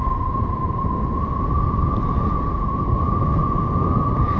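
Paragliding variometer sounding a single steady tone, not climb beeps, as the tandem glider fails to climb; the pitch edges slightly upward and cuts off near the end. Wind rushes on the microphone underneath.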